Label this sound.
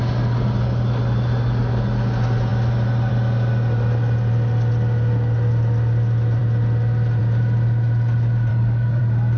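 bulldozer engine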